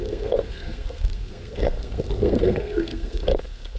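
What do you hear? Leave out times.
Muffled underwater sound as heard through a camera housing.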